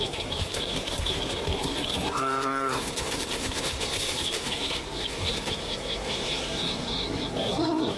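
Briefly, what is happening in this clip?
Saiga antelope calling.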